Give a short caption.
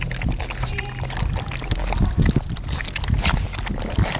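Several puppies lapping milk from a bowl close to the microphone: a dense, fast run of wet clicks and splashes.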